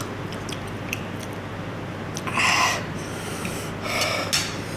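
Two short, hard breaths through the mouth and nose, the kind forced out by the burn of 2x spicy Buldak noodles, with faint clicks of metal forks in the bowl and a sharp click near the end.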